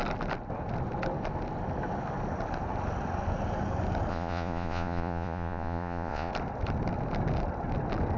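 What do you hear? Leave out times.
Wind buffeting a bicycle-mounted camera's microphone over the hum of tyres rolling on a concrete road, with scattered sharp clicks and knocks from the bike going over bumps.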